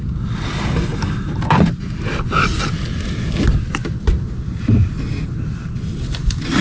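Handling noise while working a steel slide-out cable by hand: a few scattered knocks and scrapes, the sharpest about one and a half seconds in and again about three and a half seconds in, over a low steady hum.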